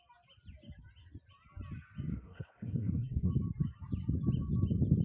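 Birds chirping in short, repeated calls, joined about two and a half seconds in by a louder, irregular low rumble that becomes the loudest sound.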